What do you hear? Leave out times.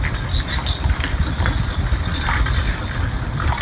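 Scattered light rattles, knocks and rustles as golden retriever puppies tug and bat at plastic and fabric toys hung from a PVC-pipe playpen, over a steady low rumble.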